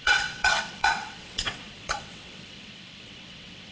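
Metal tongs clinking against a stainless sauté pan while lifting wilted spinach, five sharp strikes in the first two seconds, each ringing briefly. After that, only a faint steady hiss.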